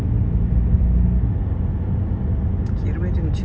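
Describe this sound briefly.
Steady low rumble of road and engine noise inside a moving car's cabin on a motorway.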